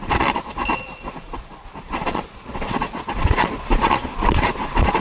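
Irregular knocks and rustles of a handheld camera being moved about, with a brief high tone about a second in and a sharper knock near the end.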